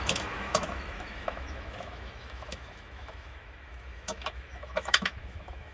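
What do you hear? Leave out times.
Hands unplugging plastic ECU wiring connectors in a car's engine bay: scattered sharp plastic clicks and rattles.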